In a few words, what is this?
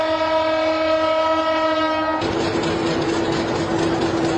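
train horn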